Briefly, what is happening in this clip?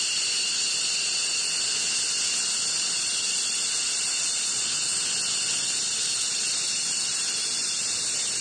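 F-15C Eagle fighter jets' twin Pratt & Whitney F100 turbofan engines running at low power while taxiing: a steady high-pitched turbine whine over a continuous rushing roar.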